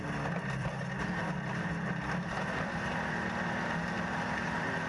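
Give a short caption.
Stockcar engine at racing revs, heard from inside the car. Its pitch drops and climbs again several times as the driver lifts off for the corners and accelerates out.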